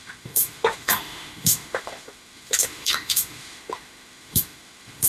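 Cardstock and paper pieces being handled and set down on a tabletop: a series of faint, short taps and rustles, about ten of them, irregularly spaced.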